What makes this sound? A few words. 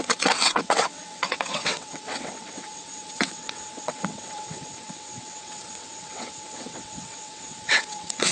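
digging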